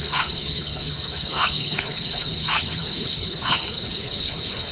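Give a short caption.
Crickets chirping at night in a steady high-pitched trill.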